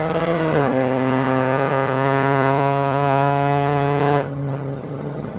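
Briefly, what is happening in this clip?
BMW M4 GT4 race car's twin-turbo straight-six, heard from inside the cockpit, pulling hard along the track, its note rising and falling with the throttle and breaking with a sharp crack at each shift.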